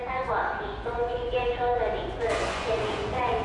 Kaohsiung Station - Broadcasting
Station broadcast messages, Sony ECM-MS907, Sony Hi-MD MZ-RH1
高雄市 (Kaohsiung City), 中華民國, 3 March 2012, ~08:00